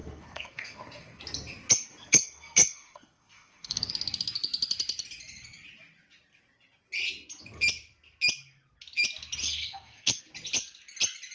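Small parrots chirping, taken for the lutino lovebird pair whose nest box this is: sharp shrill chirps, a fast chattering run of about two seconds about three and a half seconds in, a short pause, then quick clusters of chirps.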